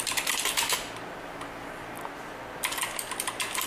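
Typing on a computer keyboard: a quick run of key clicks, a pause of about two seconds, then another burst of typing near the end.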